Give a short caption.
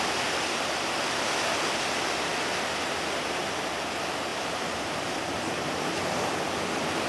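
Low ocean surf breaking and washing onto the beach: a steady rushing wash that swells and eases slowly.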